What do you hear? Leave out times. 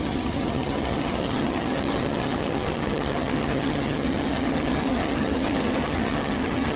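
A 2019 Detroit Diesel DD15 inline-six diesel engine running on a test stand, idling steadily.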